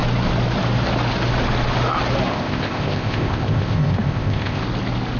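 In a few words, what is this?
engine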